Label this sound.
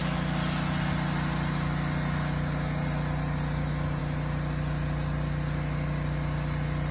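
car engine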